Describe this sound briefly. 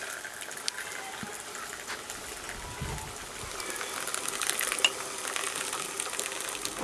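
Tea being poured into porcelain cups: brewed tea from a china teapot and hot water running from a samovar's tap, with light clinks of china.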